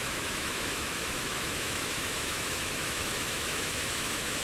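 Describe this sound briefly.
Powerful waterfalls on a mountain river: a loud, steady roar of falling water that never lets up.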